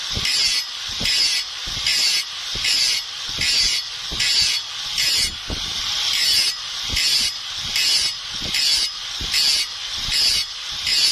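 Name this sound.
blade scraping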